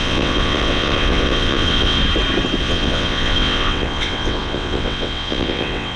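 Steam locomotive W934 moving slowly with a busy low rumble and clanking, and a steady high-pitched whine held throughout.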